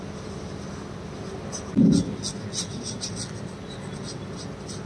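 Fine paintbrush working on watercolour paper: a run of faint, short scratchy strokes from about one and a half seconds in. Just before them comes a soft thump, the loudest sound.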